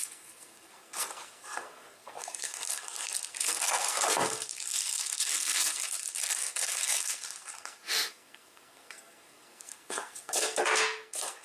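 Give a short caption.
Router packaging being handled: plastic wrapping and paper rustling in irregular bursts as accessories are lifted out of a plastic packing tray, with a few sharper knocks of parts and tray against the table.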